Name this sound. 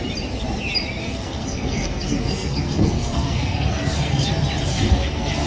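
birds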